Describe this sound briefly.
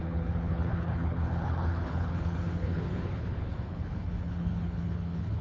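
A steady low mechanical drone, holding one pitch throughout, with a few faint clicks over it.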